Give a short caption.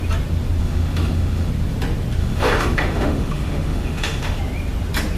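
Light, irregular clicks and scrapes of a cut sheet-metal patch being pressed and shifted against the car's body panel as it is test-fitted.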